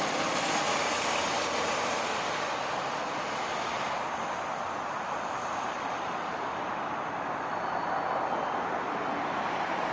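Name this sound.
traffic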